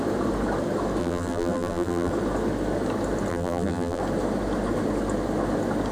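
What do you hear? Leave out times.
Steady running and bubbling water of a reef aquarium's pump and filtration, over a low hum.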